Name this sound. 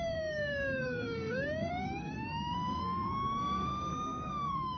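siren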